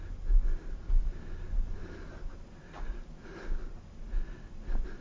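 A person breathing audibly while walking through a tunnel, with soft scuffs and a few faint knocks, over an uneven low rumble of handling noise on the handheld microphone.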